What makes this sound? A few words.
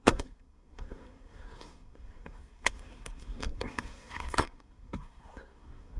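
air rifle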